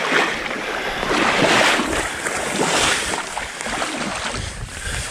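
Water sloshing and splashing in uneven surges around waders as a hunter wades through the river shallows to retrieve downed ducks.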